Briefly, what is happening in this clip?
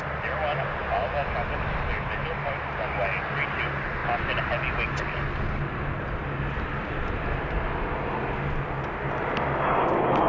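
ShinMaywa US-2 amphibian's four turboprops running as it taxis, a steady low propeller drone.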